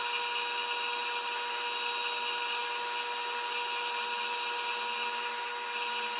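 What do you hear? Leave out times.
EMCO Compact 5 PC lathe running with a steady whine of several tones, while sandpaper rubs the spinning wooden pawn in repeated stretches of hiss.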